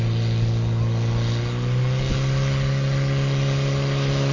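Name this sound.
fire pump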